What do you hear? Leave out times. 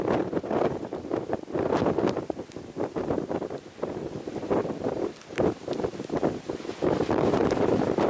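Gusty wind buffeting the microphone in uneven surges under a severe thunderstorm.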